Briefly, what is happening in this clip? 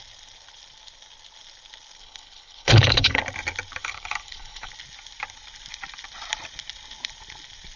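Underwater crackling and hiss.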